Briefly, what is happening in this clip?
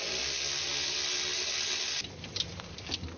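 A ratchet wrench clicking as it backs a bolt out of a Bobcat S250's actuator mounting.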